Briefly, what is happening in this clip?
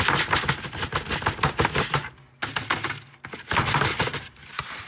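Scorched gold-plated connector pins and ash rattling in a green plastic classifier sieve shaken by hand.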